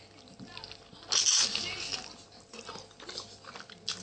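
Biting into a grilled chicken wing: one loud crunch about one and a half seconds in, then quieter chewing and smacking.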